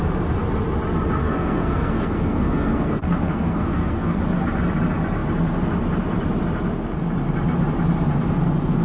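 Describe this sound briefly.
Steady low drone of a Boeing 777-300ER in cruise flight, airflow and engine noise heard from inside the lavatory.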